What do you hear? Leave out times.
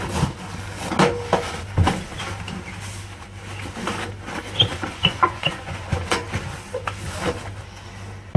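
A cleaning wipe rubbing over a stainless-steel pedal bin and a tiled floor, with scattered light knocks and clatters of the bin's metal lid and body.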